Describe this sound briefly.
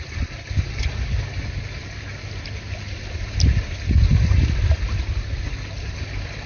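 Pond water trickling steadily, with a few low rumbling bursts.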